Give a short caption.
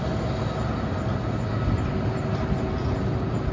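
John Deere 9570 STS combine's diesel engine running steadily: a low rumble with a steady hum, mixed with wind on the microphone.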